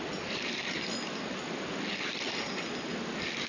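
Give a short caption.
Spinning reel cranked in five short spurts, a fine clicking whir each time, as a floating minnow lure is retrieved, over the steady rush of a shallow stream.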